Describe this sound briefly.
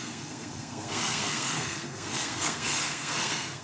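Water boiling in a steel saucepan on a gas burner, a steady bubbling hiss.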